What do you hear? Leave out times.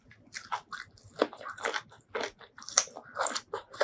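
Close-miked chewing and biting of spicy Thai rice noodle salad, with crisp crunches from bites of raw yardlong bean.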